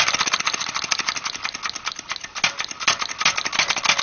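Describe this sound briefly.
Homemade Lenoir engine with a wooden cylinder running: a fast, steady string of firing pops and light mechanical clatter.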